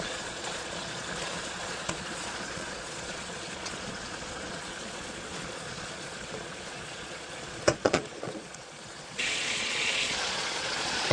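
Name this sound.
frying pan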